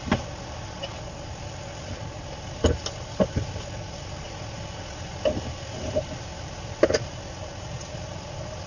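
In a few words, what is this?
wooden spoon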